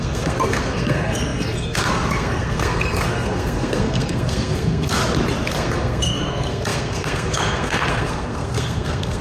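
Shuttlecocks being struck by badminton rackets in irregular sharp hits, with short high shoe squeaks on the court floor and a steady hubbub of voices echoing in a large sports hall with several games going on.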